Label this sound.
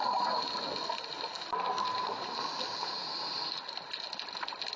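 diver bubbles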